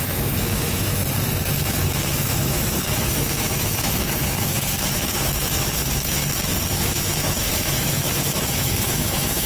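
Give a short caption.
Flux-cored wire-feed welding arc crackling steadily as a bead is run on mild steel plate with .052-inch flux-core wire at 25 volts.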